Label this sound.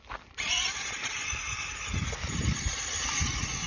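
RC truck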